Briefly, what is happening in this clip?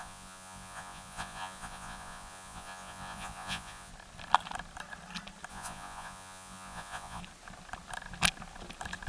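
Mountain bike riding over a rough, stony dirt singletrack, heard from an on-board camera.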